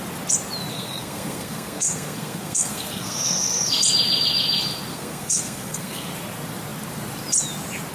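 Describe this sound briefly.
Birdsong.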